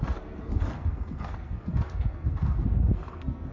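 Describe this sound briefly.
Hoofbeats of a horse cantering on sand arena footing, a repeating rhythm of dull thuds.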